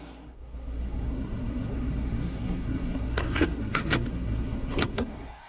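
A small electric motor running with a steady hum, with several sharp clicks in the second half; it stops shortly before the end.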